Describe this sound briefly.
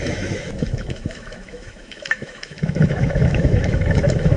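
Scuba diver breathing through a regulator, heard underwater.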